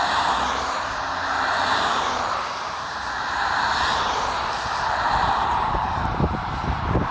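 Ambulance siren wailing, rising and falling about every two seconds. Low rumbling gusts join it in the last few seconds.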